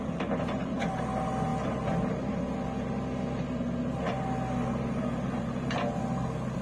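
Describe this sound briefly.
JCB 3DX backhoe loader's diesel engine running steadily as the backhoe digs soil and swings to dump it into a tractor trolley, with several sharp clanks from the bucket and arm.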